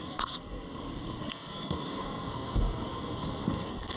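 Handling noises at a table: one sharp click about half a second in, then a few soft taps and a low thump.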